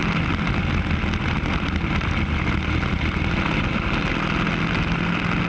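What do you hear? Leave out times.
Racing go-kart engine running at speed through the whole stretch, heard onboard the kart, its pitch holding steady in stretches and shifting between them.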